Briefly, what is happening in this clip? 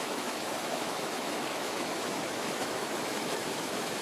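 Spring water cascading over rocks in a small waterfall, heard close up: a steady, loud rushing and splashing.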